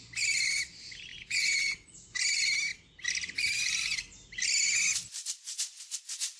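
Budgerigar chicks calling: five short, high calls about a second apart, ending a little after four and a half seconds in.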